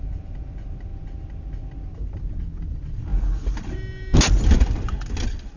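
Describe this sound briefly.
A car on the road with a steady low rumble.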